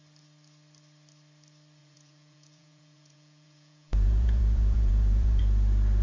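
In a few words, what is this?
electrical hum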